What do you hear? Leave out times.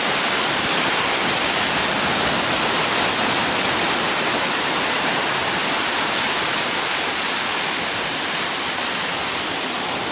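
Ocean surf breaking and washing up a sandy beach.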